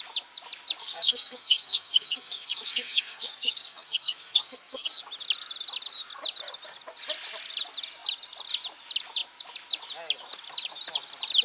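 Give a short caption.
A flock of young chicks peeping without pause.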